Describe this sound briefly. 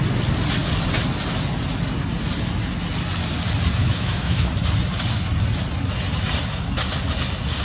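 Dry leaf litter rustling and crackling as monkeys scuffle and roll about in it, with a steady low rumble underneath.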